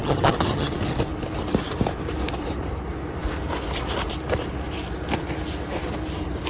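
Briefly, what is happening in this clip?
Handling noise from a trail running shoe.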